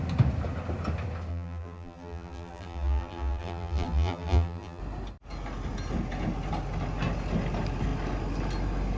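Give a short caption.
Diesel engines of earthmoving machinery running steadily with a strong low hum, with scattered knocks and scrapes of soil being dug and loaded.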